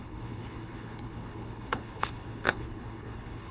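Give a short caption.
Large chef's knife cutting down through a crisp pan-pizza crust to the surface beneath, in short sharp crunching cuts.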